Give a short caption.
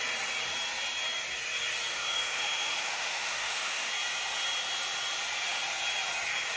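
Revlon One-Step hair dryer brush running steadily.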